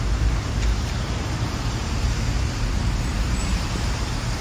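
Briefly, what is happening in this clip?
Wind rushing over the microphone outdoors, a steady rush with uneven low rumbling.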